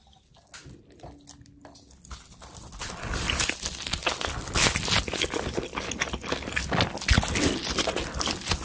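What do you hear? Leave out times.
Close-miked eating: crunchy bites into toasted cheese pizza and wet chewing.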